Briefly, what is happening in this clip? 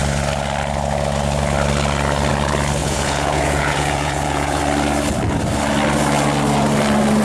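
Agusta A109E Power twin-turbine helicopter taxiing, lifting off and climbing away overhead.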